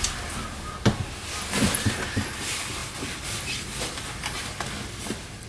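Mitsubishi Fuso Aero Star city bus idling at a standstill, heard from inside the cabin as a low steady engine hum. A sharp knock about half a second in and a few light clicks and rattles follow.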